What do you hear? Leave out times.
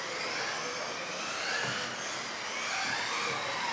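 Several electric RC off-road cars racing in the modified class, their motors whining and overlapping, each rising and falling in pitch as the cars accelerate and brake around the track.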